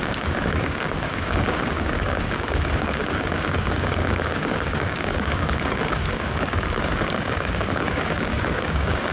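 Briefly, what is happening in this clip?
Steady moderate rain falling on a garden and pattering on an umbrella canopy close overhead, with a constant hiss and many sharp drop taps throughout.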